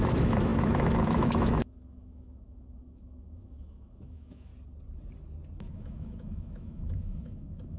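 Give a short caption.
A car driving, heard from inside the cabin.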